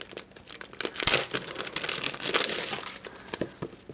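Plastic sleeve and paper sticker sheets crinkling in irregular bursts as they are handled and slid apart, busiest in the middle.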